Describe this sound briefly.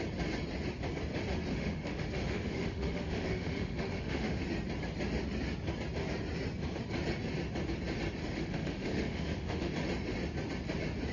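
Loaded covered hopper cars of a freight sand train rolling past close by, their steel wheels clattering and banging steadily over a railroad diamond crossing.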